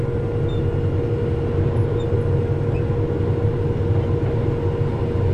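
Combine harvester running steadily: a deep engine rumble with a constant whine on top.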